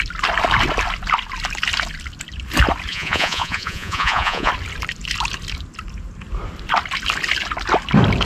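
Muddy water splashing and trickling in irregular bursts as a hand scoops water and mud out of a rut around a motorcycle wheel that is stuck in the mud.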